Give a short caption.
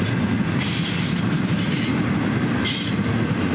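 Double-stack intermodal container well cars rolling past, with a steady rumble of steel wheels on rail.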